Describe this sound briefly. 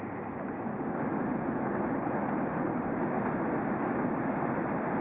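Steady running noise of an E5 series Shinkansen at high speed, heard from inside the passenger cabin.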